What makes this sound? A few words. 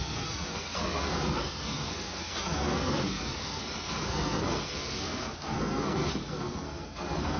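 carpet cleaner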